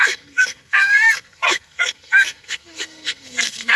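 A dog making short whining cries in quick succession, ending in a longer cry that falls in pitch.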